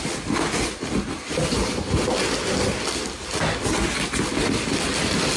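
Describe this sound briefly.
Hands rummaging through a rucksack: irregular rustling and crinkling of the bag and the things inside it.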